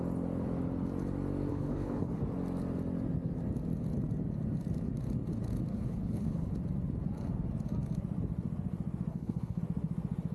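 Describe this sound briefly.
Vespa GTV 300 scooter's single-cylinder engine running under way over a steady low rush, its pitch drifting up and down with the throttle.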